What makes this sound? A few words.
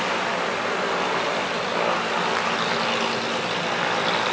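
jet airliner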